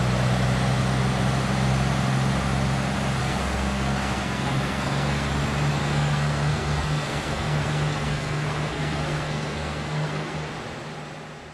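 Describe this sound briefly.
Diesel railcar's engine idling with a steady drone.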